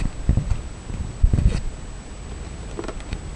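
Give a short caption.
Handling noise close to the microphone: scattered soft clicks and knocks as the camera and a plastic Nerf blaster are moved about.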